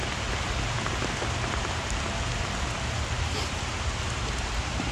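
Heavy rain falling steadily, an even continuous hiss of drops, with a low steady rumble underneath.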